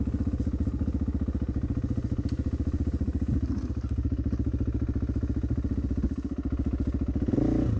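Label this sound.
dirt bike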